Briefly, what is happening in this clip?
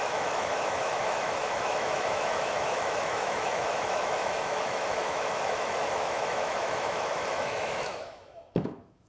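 Hair dryer blowing steadily with a thin whistle, drying wet paint on a model figure.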